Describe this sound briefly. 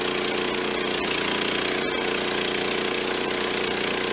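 Bandsaw sawmill's gas engine running steadily.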